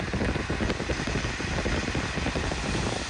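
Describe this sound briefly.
Passenger train coach running on the rails, heard through an open window: steady wheel and rail rumble.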